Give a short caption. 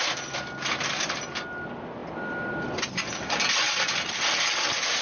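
Steel square-link tire chains clattering and clinking as they are folded and fed into a truck's chain toolbox.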